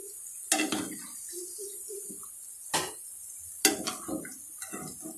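Mutton keema cutlets frying in oil in a pan: a faint, steady sizzle, with three sharp ticks spread through it.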